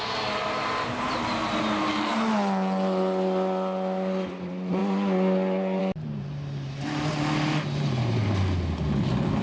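Rally car engines at speed: one car's engine note falls as it comes off the throttle and then holds steady, then, after an abrupt cut about five and a half seconds in, another car's engine drops in pitch in the same way, with hissing tyre and road noise underneath.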